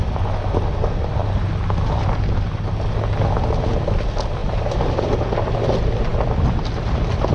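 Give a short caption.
A vehicle driving on a gravel road: a steady low engine and road hum, with frequent small clicks from the gravel under the tyres and wind buffeting the microphone.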